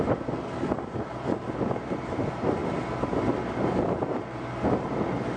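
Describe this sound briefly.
Wind buffeting the microphone on a small fishing boat under way, in gusts, over the steady drone of the boat's engine.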